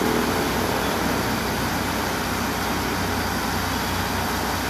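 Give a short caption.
Heavy diesel machinery running steadily as an Aimix 3.5 m³ self-loading concrete mixer truck turns its drum to discharge concrete down the chute into a trailer concrete pump's hopper.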